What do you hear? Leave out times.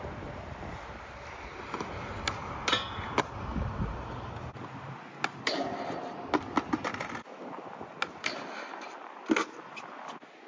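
Skateboard wheels rolling on concrete, with a string of sharp clacks and knocks as the board is popped, flipped and hits the ground.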